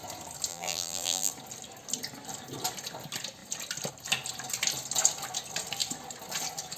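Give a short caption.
Tap water running steadily onto a soapy clear plastic fridge door shelf as it is rinsed by hand, with scattered knocks of the plastic being handled.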